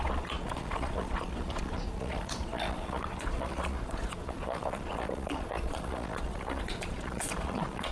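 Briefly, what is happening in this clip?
Two people chewing and smacking their lips as they eat fufu, soup and meat with their hands, picked up close by lapel microphones: a steady run of small, irregular clicks and smacks.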